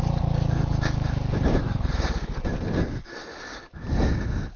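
KTM 530 EXC's single-cylinder four-stroke engine running with the bike down on its side in the dirt, then stopping about three seconds in. After it stops, hard breathing in short bursts.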